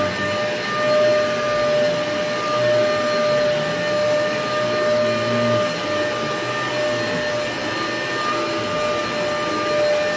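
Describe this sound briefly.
Vacuum cleaner running steadily, a constant motor whine over a rushing air noise.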